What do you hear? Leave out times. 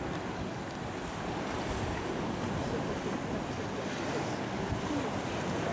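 Sea surf breaking and washing over a pebble beach: a steady rush of waves.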